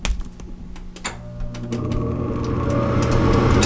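Gas furnace draft inducer motor starting up about a second in, then running with a steady hum as the furnace begins its start-up sequence. A few sharp clicks come before and during the start.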